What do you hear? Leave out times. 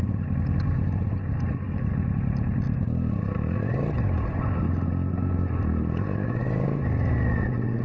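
Kawasaki Vulcan VN800 V-twin motorcycle engine running while riding in traffic, its pitch rising and falling repeatedly as the rider accelerates and eases off.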